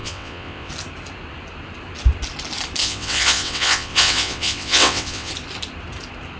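Plastic wrapper of a Panini Contenders football card pack being torn open and crinkled, a cluster of sharp crackles loudest around the middle, after a soft knock about two seconds in.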